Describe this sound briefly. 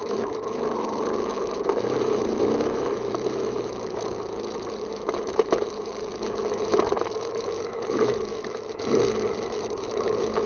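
ATV engine idling steadily, with rattling and occasional knocks from the machine.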